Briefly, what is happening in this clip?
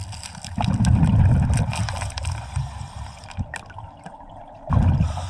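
Scuba regulator breathing heard underwater.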